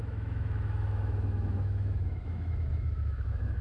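Can-Am Outlander Max 1000's V-twin engine running at low speed on a dirt track, its note dropping a little past halfway as the throttle eases off.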